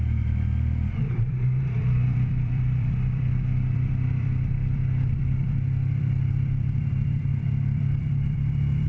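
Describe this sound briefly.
Motorcycle engine running steadily under way, picked up by a camera mounted on the bike.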